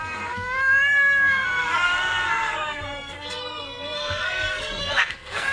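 Many cats meowing at once, dozens of overlapping long calls rising and falling, as a hungry crowd waits to be fed. A single sharp knock cuts through a little after five seconds in.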